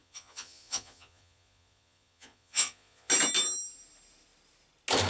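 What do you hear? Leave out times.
A metal workpiece being knocked into place with a series of separate knocks and taps, among them a run of five quick light taps.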